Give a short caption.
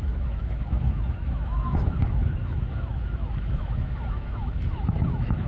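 Aerial fireworks shells bursting.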